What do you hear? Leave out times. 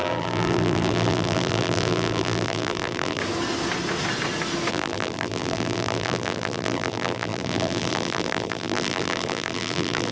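Diesel freight locomotive's multi-tone air horn sounding four blasts, long, long, short, long: the level-crossing warning signal, as the train approaches. Before it, freight wagons rumble past; after it, the locomotive and its hopper wagons roll by with a rising clickety-clack of wheels on rail joints.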